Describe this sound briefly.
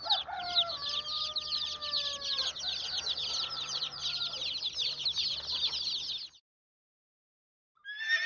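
A crowd of baby chicks peeping without a break, many rapid high cheeps overlapping, with a few longer, lower calls under them early on.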